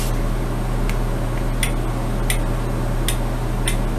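Light clicks, about six spaced well under a second apart, from the rear wheel of a combination dial lock turned by hand, its spring-loaded copper contacts clicking against the wheel.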